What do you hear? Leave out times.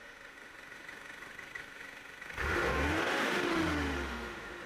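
Toyota Hilux 2.8-litre four-cylinder turbo-diesel idling with a steady high whine.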